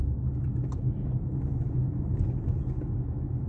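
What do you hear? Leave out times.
Car being driven along a road: a steady low rumble of engine and tyres, heard from inside the car.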